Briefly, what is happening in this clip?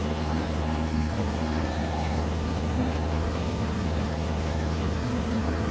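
Cessna 172's piston engine and propeller at takeoff power, heard from inside the cabin as a steady, loud drone through lift-off and the climb-out.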